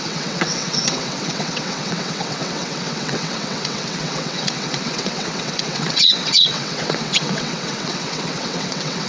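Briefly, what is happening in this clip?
Steady rain pattering, with a few short, sharp high-pitched sounds on top.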